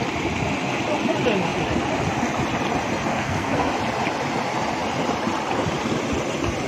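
Shallow rocky stream running and splashing over boulders and a small cascade, a steady rush of water with no breaks.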